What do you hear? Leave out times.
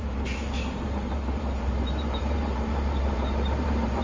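Heavy diesel earthmoving machinery working.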